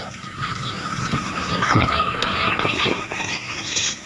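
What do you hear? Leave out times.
Birds chirping on and off over faint outdoor ambience.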